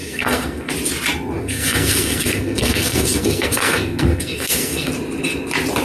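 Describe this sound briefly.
Paper instruction booklet being handled and its pages turned: irregular soft rustles and light taps of paper.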